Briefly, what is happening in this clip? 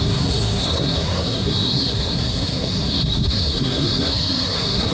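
Footsteps scuffing on bare rock.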